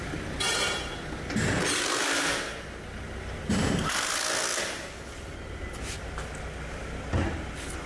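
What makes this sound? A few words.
car lift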